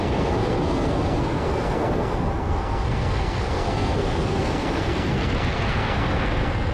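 Sea waves breaking and washing up over a shingle beach, with wind buffeting the microphone: a loud, steady rush with a heavy low rumble.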